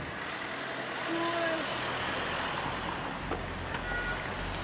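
Zeppelin NT airship's propeller engines droning overhead, a steady low hum that grows stronger about three and a half seconds in.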